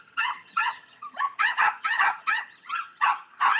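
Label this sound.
dog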